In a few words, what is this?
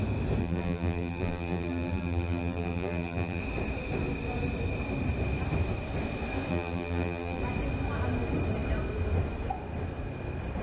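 subway train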